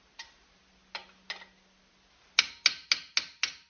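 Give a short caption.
Hammer tapping a steel pin punch to drive the handle pins out of an old meat cleaver's tang held in a bench vise.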